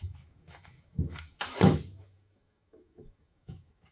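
Knocks and thumps of wooden pieces and tools being handled on a workbench, the loudest about a second and a half to two seconds in, followed by a few lighter clicks.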